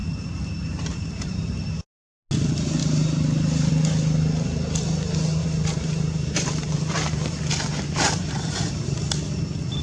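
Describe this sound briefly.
A steady low mechanical hum with scattered crackles and rustles of dry fallen leaves.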